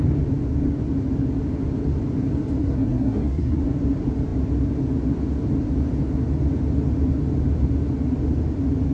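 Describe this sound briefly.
Cabin sound of a Class 360 electric multiple unit running at speed: a steady rolling rumble of wheels on rail.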